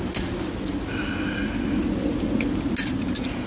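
Two sharp metallic clicks about two and a half seconds apart: pliers working plastic-coated wire fencing as it is bent open, over a steady low background hum.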